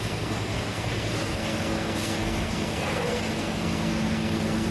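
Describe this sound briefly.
A steady low mechanical hum, like a motor or fan running.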